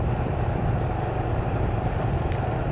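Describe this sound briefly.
Steady motor-vehicle and road-traffic noise.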